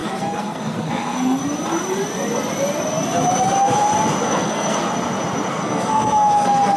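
Electric tram passing close by. Its motor whine rises in pitch over the first few seconds, and a second whine falls slightly near the end, over the rumble of the tram's running.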